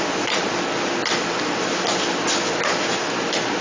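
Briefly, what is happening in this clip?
Bench scraper scraping and tapping against a granite slab as a mass of fudge is pushed and shaped into a loaf.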